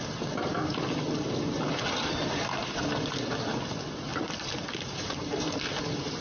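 Pancetta frying in oil in a pan, a steady sizzle with many small crackles and pops.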